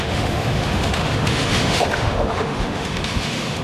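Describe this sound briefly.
Wind buffeting the microphone over choppy water.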